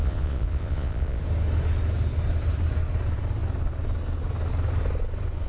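An F-15 fighter's twin jet engines running on the ground, a steady low rumble under an even rushing hiss.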